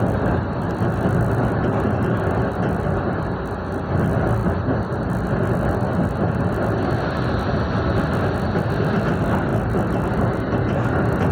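Tram running along its line, heard from inside the car: a steady rumble of wheels on rails and running gear.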